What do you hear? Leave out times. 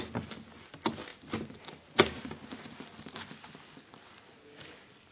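Yellow slime squeezed and folded by hand, giving a rapid run of sharp, wet clicks and pops.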